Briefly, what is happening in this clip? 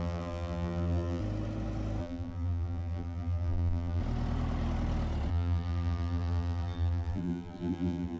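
Heavy diesel engines of a JCB backhoe loader and tractors running and idling as mud is loaded into a trolley. The engine note shifts several times.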